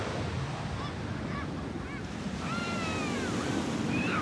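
Steady rush of surf and wind on the microphone. From about one to four seconds in, a few short, high, arching calls sound over it.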